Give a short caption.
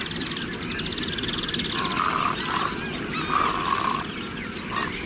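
Dawn chorus of many wetland birds calling at once over shallow water, with many overlapping chirps and whistles.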